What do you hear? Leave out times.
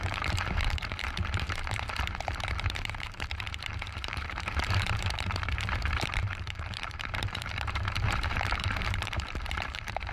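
Heavy rain drumming on an action camera's housing on a moving motorcycle: a dense, steady crackle of countless drop impacts over a low rumble.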